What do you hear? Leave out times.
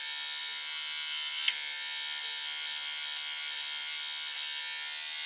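Small electric hair trimmer buzzing steadily as its blades shear the fuzzy hair head of a pike streamer held in a fly-tying vise, with a few faint ticks along the way.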